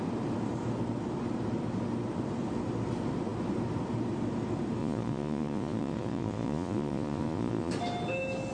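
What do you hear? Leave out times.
Meitetsu 1200-series limited express electric train heard from inside near the front, a steady rumble and hum of wheels and running gear with a few brief clicks.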